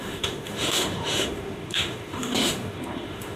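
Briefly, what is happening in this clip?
Close-up eating sounds: chewing and slurping spicy instant noodles, with sharp clinks of a steel fork against a steel plate at irregular intervals.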